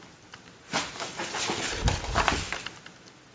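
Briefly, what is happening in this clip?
Old paper rustling and crinkling in a few short bursts as a folded 1940s typewritten newsletter is opened out and handled, with quiet gaps between.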